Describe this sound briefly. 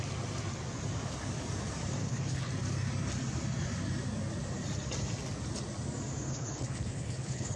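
Outdoor background noise.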